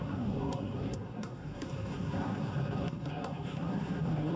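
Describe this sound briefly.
Self-serve soft-drink fountain.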